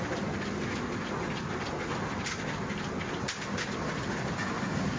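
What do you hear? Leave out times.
Tooth roller log debarker running: a steady, loud machine drone with scattered knocks as logs tumble against the toothed rollers and the bark is peeled off.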